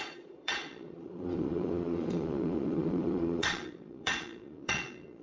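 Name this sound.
hammer on anvil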